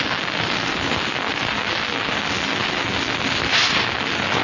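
Steady crackling noise full of small irregular clicks, with a brief brighter hiss a little before the end.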